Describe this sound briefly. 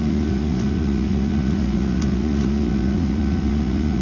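Steady engine drone of a Boeing 757-300 with Rolls-Royce RB211 engines, heard from inside the passenger cabin: a loud, unchanging hum with a faint higher whine over it.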